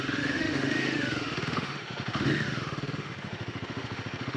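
Royal Enfield Himalayan 450's single-cylinder engine revving up and down under throttle. It dips and picks up again about two seconds in, then runs on steadily with an even beat.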